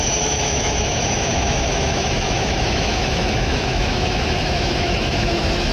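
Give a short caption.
W7 series Shinkansen train running into the platform and slowing.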